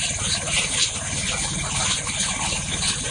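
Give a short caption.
Mobile wood crusher running, driven by a single-cylinder diesel engine: a steady engine run with a fast pulsing under it, and a crackling hiss and rattle over it as material goes through the machine.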